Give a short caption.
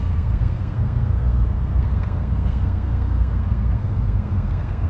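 Steady low outdoor rumble.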